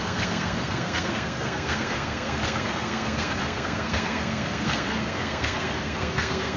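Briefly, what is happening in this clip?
Square-bottom paper bag making machine with handle unit running: a steady, dense mechanical clatter with rapid regular clicks over a faint hum.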